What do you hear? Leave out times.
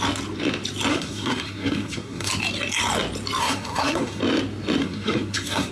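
Clear ice cubes being bitten and chewed.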